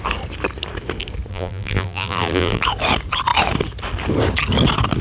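Mouth crunching and chewing blended ice powder: a string of irregular, crisp crunches, with a louder bite near the end.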